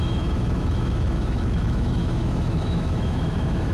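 Helicopter in flight, heard from inside the passenger cabin: a loud, steady rumble of engine and rotor, with a faint steady high whine over it.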